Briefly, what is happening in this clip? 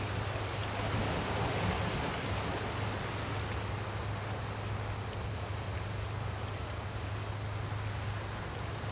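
Sea waves washing against shoreline rocks.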